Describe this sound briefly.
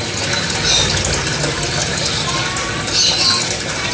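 Aquarium filter running: a steady trickle of water with a low motor hum, and small drips and bubbles breaking throughout.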